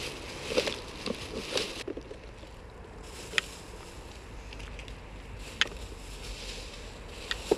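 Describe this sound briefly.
Baby stroller's wheels rolling along a path: a steady rumble with scattered sharp clicks and short rattles.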